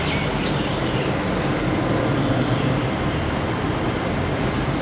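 Steady low hum of a vehicle engine idling, mixed with road traffic noise, with a brief high chirp at the very start.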